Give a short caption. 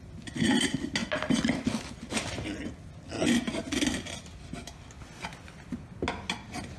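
Steel tire iron clinking and scraping against a lawn tractor wheel rim as the tire bead is pried onto the rim a little at a time: irregular metallic clinks and knocks, many with a short ring.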